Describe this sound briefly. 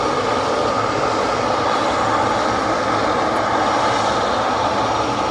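Boeing 777's twin jet engines rumbling steadily as the airliner rolls out along the runway after landing, the noise slowly growing louder as it passes close by.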